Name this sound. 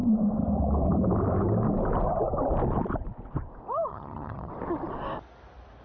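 surf water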